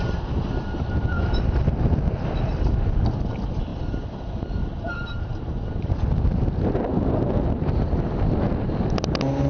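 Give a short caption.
SGP E1 tram pulling away.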